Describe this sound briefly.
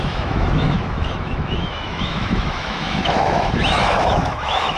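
Tamiya TT02 1/10-scale electric radio-controlled car driving on coarse asphalt. Its motor and gears whine, rising and falling in pitch as it speeds up and slows down, over the rumble of the tyres.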